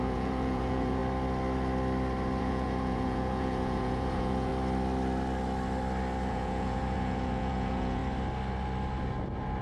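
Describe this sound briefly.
Motorboat engine running at a steady speed, its even hum holding one pitch throughout.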